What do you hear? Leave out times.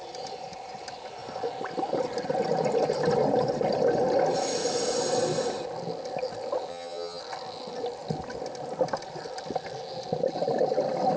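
Scuba diver breathing through a regulator underwater.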